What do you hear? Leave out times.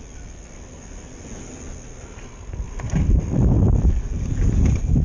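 Mountain bike riding over sandstone slickrock: wind rushing over the camera microphone with the rumble of tyres on rock and the bike's rattles and knocks.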